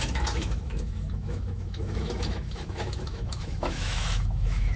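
Wrench and metal parts clicking and scraping against a diesel engine block as it is taken apart, many small irregular clicks and knocks, over a steady low rumble, with a brief hiss about four seconds in.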